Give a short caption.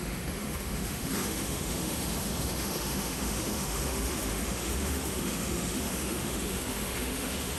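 Water from a burst water main running over the road surface and along the gutter, a steady trickling and rushing.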